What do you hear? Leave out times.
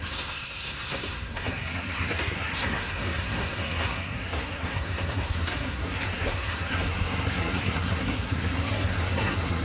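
Amtrak passenger train rolling past on the rails: steady rumble with wheels clicking over rail joints.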